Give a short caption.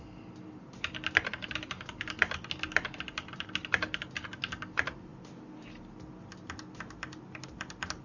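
Typing on a Keychron Q1 V2 aluminium mechanical keyboard fitted with Gateron G Pro Brown tactile switches: quick runs of key clicks broken by short pauses.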